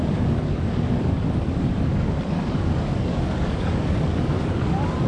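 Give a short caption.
Mountain stream water rushing over rocks, a steady loud noise.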